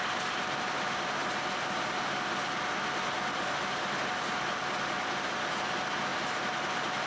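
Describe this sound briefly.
Heavy-duty wrecker truck's diesel engine running steadily, a constant rumble with a steady whine over it and no change in speed.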